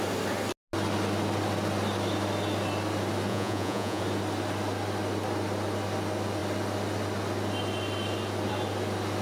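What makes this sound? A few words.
machine hum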